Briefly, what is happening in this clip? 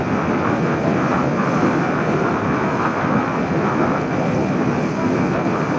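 Steady drone of a passenger ferry's engines under way, heard from on board with a rushing water-and-wind noise over it.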